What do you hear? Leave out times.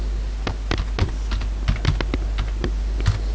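Typing on a computer keyboard: irregular clusters of key clicks, with a steady low hum underneath.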